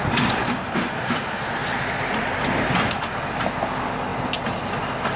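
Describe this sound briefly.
EMD GP39-2 diesel locomotive's turbocharged twelve-cylinder engine running as it rolls past.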